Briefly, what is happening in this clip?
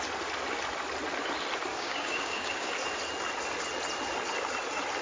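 Shallow river running over a stony riffle: a steady rush of flowing water.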